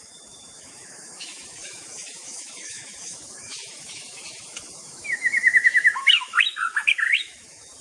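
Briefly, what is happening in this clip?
White-rumped shama (murai batu) singing: short phrases of whistled notes sliding down in pitch and fast trills. The phrases come at uneven gaps.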